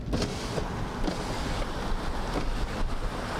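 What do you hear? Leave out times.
Loud, steady rushing of wind buffeting the microphone through an open car window while driving, mixed with tyre hiss on the rain-soaked road.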